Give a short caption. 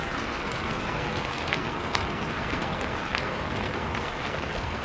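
Heavy rain falling steadily: an even hiss, with a few faint ticks over it.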